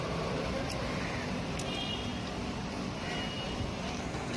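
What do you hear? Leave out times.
Steady street traffic rumble with a few sharp clicks scattered through it, from a knife cutting guava into chunks that drop into a steel bowl.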